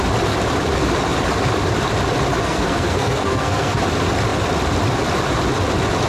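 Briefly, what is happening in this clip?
Steady rush of flowing stream water, an even noise without breaks.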